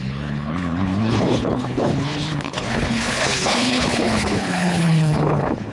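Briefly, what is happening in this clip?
Rally car engines revving hard as the cars pass one after another, the pitch climbing and dropping again and again through gear changes.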